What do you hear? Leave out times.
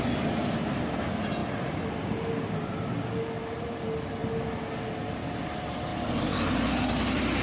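City street traffic heard beside a row of large buses.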